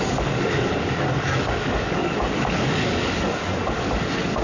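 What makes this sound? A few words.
level crossing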